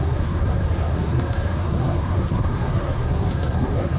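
Computer mouse button clicks: two quick clicks about one and a half seconds in and two more near the end, over a faint steady low hum.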